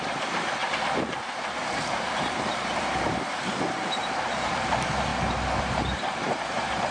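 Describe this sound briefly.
Shantui DH17C2 crawler bulldozer working in sand: its diesel engine runs under load, with the steel tracks making a rapid rhythmic clatter throughout.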